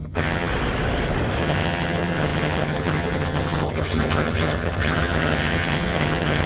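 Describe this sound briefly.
Onboard audio of an Arrma Talion RC truggy running on 6S power across beach sand: a loud, steady rush of motor, drivetrain and tyres throwing sand and grit.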